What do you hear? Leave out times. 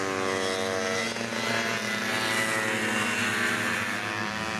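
Several vintage two-stroke snowmobile engines running at once, revving up and down as the sleds accelerate and slow, their rising and falling pitches overlapping.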